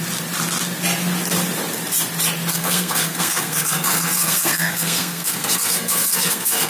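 Pen writing by hand on paper: a run of short, quick scratchy strokes starting about half a second in.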